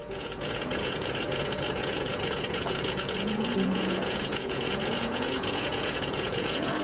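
A car engine accelerating as it pulls away, its pitch rising about two and a half seconds in and again a couple of seconds later, over steady engine and road noise.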